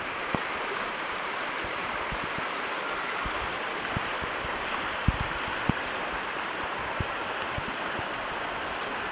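Shallow rocky river flowing steadily over stones. A few faint knocks sound over it.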